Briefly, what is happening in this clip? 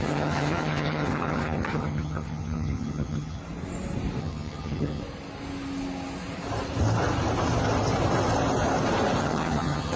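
Large Doosan crawler excavator working in a rock quarry, its diesel engine running steadily.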